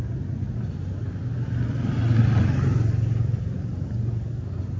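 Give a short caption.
Street sound in a narrow town lane: a motorbike engine running as a steady low rumble.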